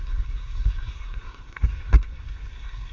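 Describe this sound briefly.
Wind buffeting the camera microphone as a low rumble while skiing downhill.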